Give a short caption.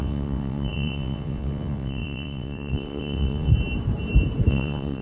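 Door warning beeps of a Sydney Trains Waratah double-deck electric train: a few spaced high beeps.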